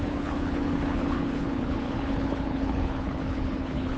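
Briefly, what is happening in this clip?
Ocean surf breaking and washing up a sandy beach, with wind buffeting the microphone.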